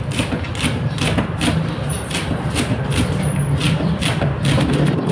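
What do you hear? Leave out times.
Cleaver chopping green onions on a thick round wooden chopping board.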